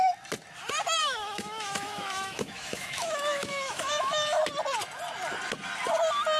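Wooden pestle pounding fufu dough in a wooden mortar: dull, regular thuds about twice a second, with voices calling alongside.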